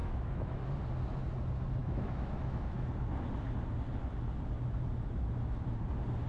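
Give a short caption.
Volkswagen Kombi driving at highway speed: steady engine and road noise inside the van, with a low drone.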